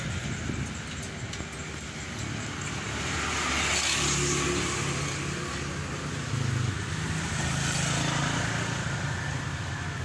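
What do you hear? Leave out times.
Motor vehicle engines passing, the noise swelling and fading several times.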